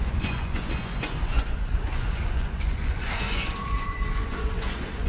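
A double-stack intermodal freight train rolling past on jointed track, its wheels rumbling steadily on the rails. A few sharp metallic clanks and creaks come from the well cars, and a short high wheel squeal sounds about three and a half seconds in.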